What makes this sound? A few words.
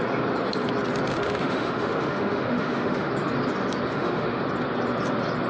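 room tone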